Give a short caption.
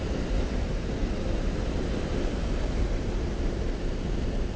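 Motorcycle riding at speed: a steady rush of wind over the microphone with the engine droning underneath.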